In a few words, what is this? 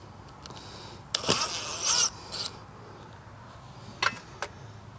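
cordless drill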